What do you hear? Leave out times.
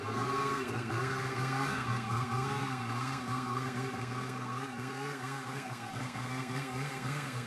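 Ski-Doo Summit 850 turbo snowmobile's two-stroke twin engine running on its first start after the broken exhaust was welded up, idling with the revs rising and falling.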